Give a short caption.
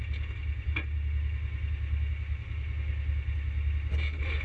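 ATV engine running steadily at low speed, a constant low rumble.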